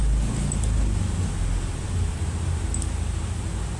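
Two soft computer-mouse clicks, one under a second in and one near three seconds, over a low rumble of room noise and a faint steady high whine from the recording setup.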